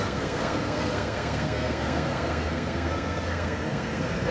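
Wind buffeting the microphone: a steady, loud low rumble with no breaks.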